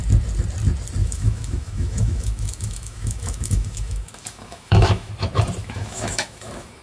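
Hands working paper pieces on a craft table: a quick run of soft rubbing taps, then a sharp click about four and a half seconds in followed by a few lighter clicks.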